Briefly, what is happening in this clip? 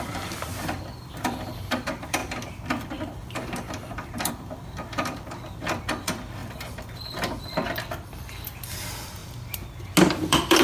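Hand tools and small metal parts clinking and knocking while a motorcycle's front fender and its brake-line brackets are unbolted.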